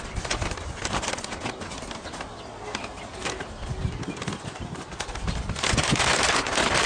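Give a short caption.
Hands scooping and brushing loose sawdust among logs, with soft scrapes and rustles.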